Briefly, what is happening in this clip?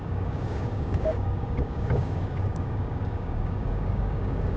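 Low, steady rumble of a car's engine and road noise heard from inside the cabin as it drives slowly.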